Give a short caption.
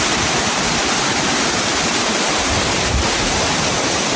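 Steady, even rush of falling water from the Amicalola Falls cascade.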